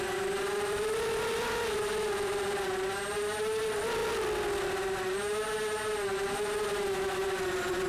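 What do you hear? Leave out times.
Storm SRD280 racing quadcopter's motors and propellers whining loud and close from the onboard camera, the pitch wavering up and down with the throttle.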